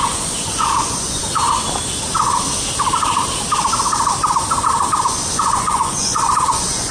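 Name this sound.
bird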